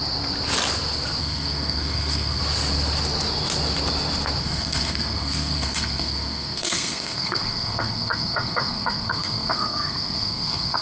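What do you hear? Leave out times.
Forest insects droning steadily at a high pitch.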